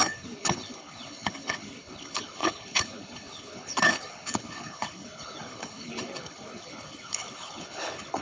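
Small hand hoe chopping and scraping into hard, dry dirt: about a dozen irregular sharp strikes, the loudest about three and a half seconds in. It is digging around a buried piece of an old iron rake.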